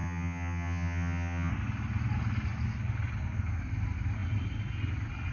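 Distant road traffic: a steady low rumble with no distinct events.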